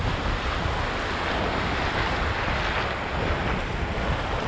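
Surf breaking and washing up over a sandy beach, a steady rush of water, with wind buffeting the microphone.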